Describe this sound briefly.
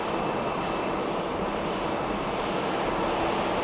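Boeing C-40C's twin CFM56-7 turbofan jet engines running at taxi power.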